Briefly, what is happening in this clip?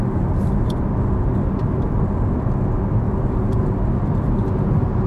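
Porsche Taycan Turbo S cruising at a steady speed, heard inside the cabin: an even tyre and road rumble with no engine note.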